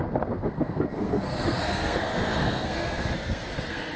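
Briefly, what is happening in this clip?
DB class 612 diesel multiple unit, two units coupled, passing close by.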